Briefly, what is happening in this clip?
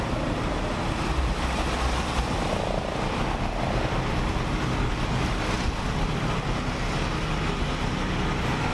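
Steady road and tyre noise of a car driving on wet streets, heard from inside the car.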